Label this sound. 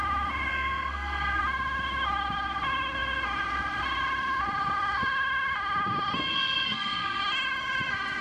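siren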